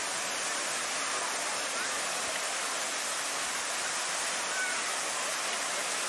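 Steady rush of water from a waterfall pouring down stone steps into a swimming pool.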